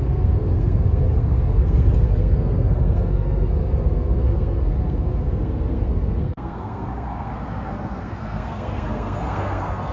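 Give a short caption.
Road traffic noise from cars and buses passing on a busy multi-lane road.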